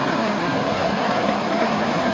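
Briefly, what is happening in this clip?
Euclid TC-12 twin-engine crawler bulldozer running hard under load as it pushes dirt with its blade down; its twin GM 6-71 two-stroke diesels drone loudly and steadily.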